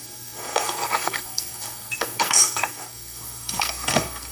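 A handful of separate sharp clicks and knocks, the loudest about two and a half seconds in, from an electric hand mixer and its batter-coated beaters being handled at a mixing bowl.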